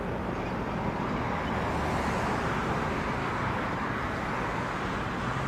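Heavy diesel construction machinery running steadily: a Caterpillar wheel loader and tracked excavator at work, with a low engine hum under an even mechanical noise.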